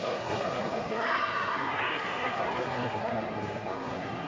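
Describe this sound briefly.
Doubles badminton rally: repeated sharp racket hits on the shuttlecock, with people talking in the background, in a large indoor hall.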